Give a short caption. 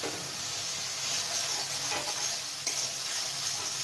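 A spice paste of onion, ginger-garlic and chilli sizzling steadily in hot oil in a pan while a spatula stirs and scrapes through it, with a few light knocks of the spatula against the pan. The masala is being fried down (kosha) with a splash of water until the oil separates.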